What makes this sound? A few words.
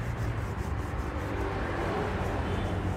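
rubbing noise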